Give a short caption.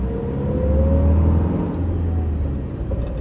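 Van engine and road rumble heard from inside the rear compartment: a steady low rumble.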